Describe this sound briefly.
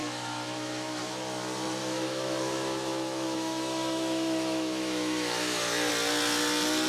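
Outlaw 4x4 class pulling truck's engine held at high revs under load on a pull.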